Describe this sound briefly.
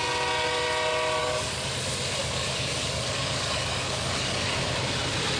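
Freight train passing close by, led by two GE C44-9W (Dash 9) diesel-electric locomotives and a GE ES40DC (Gevo) pulling at the top of a grade.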